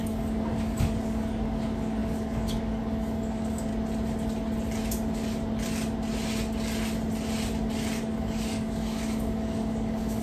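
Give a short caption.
A steady low hum from a running kitchen appliance, with faint scattered clicks and taps from hands pulling cooked chicken meat off the bone over a pot.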